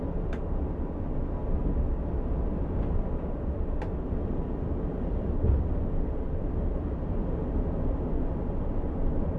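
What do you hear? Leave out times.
Coach bus driving at highway speed, heard from inside the cab.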